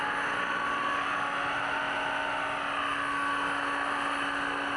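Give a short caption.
500-size RC helicopter, a T-Rex 500 clone, hovering and flying low, giving off a steady mechanical whine from its rotor head and drivetrain. Several of the tones in the whine drift up and down in pitch.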